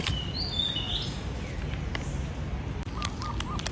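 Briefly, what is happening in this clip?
Birds chirping now and then over a steady low rumble.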